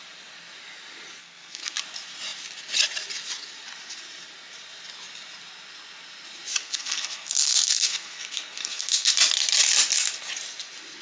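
Irregular bursts of rustling, scratchy noise: a couple of short ones, then a longer, louder run about six and a half to nine and a half seconds in and another near the end.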